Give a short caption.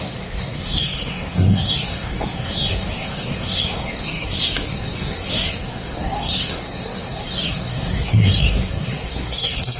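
Wild outdoor ambience dominated by insects.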